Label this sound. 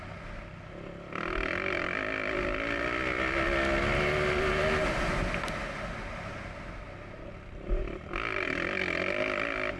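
dirt bike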